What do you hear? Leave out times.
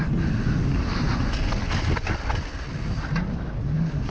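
Wind buffeting the microphone of a camera riding on a downhill mountain bike at speed, over a steady low rumble, with frequent short knocks and rattles as the bike runs over rough trail.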